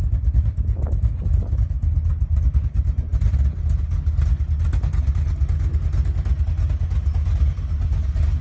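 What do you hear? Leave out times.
Square-body Chevrolet pickup's cammed engine idling with a loping idle from an aggressive camshaft, a steady deep exhaust pulse throughout.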